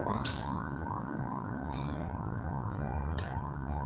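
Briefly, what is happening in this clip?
A siren sounding in a fast yelp.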